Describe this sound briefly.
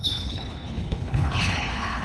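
Indoor volleyball play in a large gymnasium.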